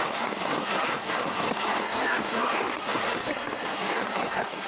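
Fireworks going off in quick, uneven succession: many sharp pops and bangs, several a second, over a constant crackling haze.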